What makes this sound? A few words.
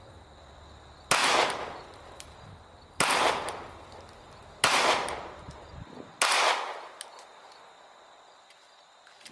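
pistol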